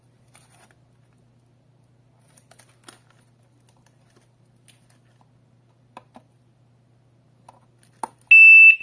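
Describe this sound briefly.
Cardboard box and plastic wrapping rustling, crinkling and tearing as a wireless alarm siren is unpacked, with a few light handling clicks.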